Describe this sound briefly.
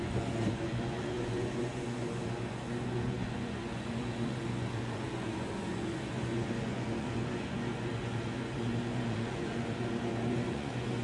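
GE C44-9W locomotive's V16 diesel engine running steadily while the train stands airing up its brakes.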